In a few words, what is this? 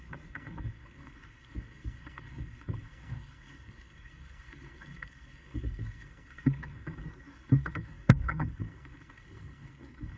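sailboat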